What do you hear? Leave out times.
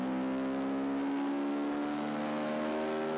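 Bajaj Pulsar NS125's single-cylinder engine at full-throttle acceleration through the gears. The revs climb.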